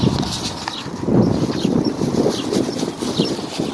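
Irregular rustling and light knocking of shopping items being handled and packed away, with wind buffeting the phone's microphone.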